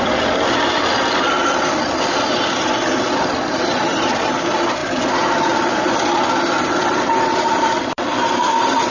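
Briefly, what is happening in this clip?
Bandsaw running and ripping a length of wet peach log, a loud steady whir with faint whining tones coming and going.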